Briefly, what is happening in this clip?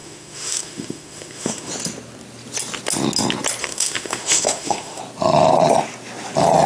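English bulldog mouthing and tugging at a rubber toy bone, with a run of sharp clicks and scrapes from its teeth on the toy.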